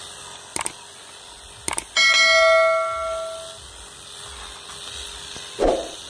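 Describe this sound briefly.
Steady faint hiss of a backpack sprayer's nozzle misting rose bushes.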